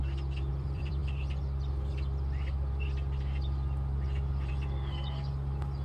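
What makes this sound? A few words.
animal calls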